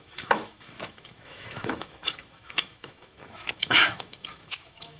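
Close-miked eating sounds: scattered wet clicks and crackles of chewing and of fingers picking at food, with a louder crackling tear about four seconds in as food is pulled apart by hand.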